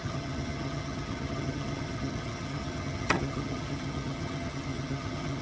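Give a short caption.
Steady fan-like whir with a low hum under it, broken by three short sharp clicks spread across it.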